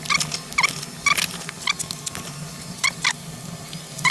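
Rice bran scooped from a paper sack with a plastic bowl and tipped into a plastic bucket, scoop after scoop: a string of short scrapes and squeaks, one or two roughly every second.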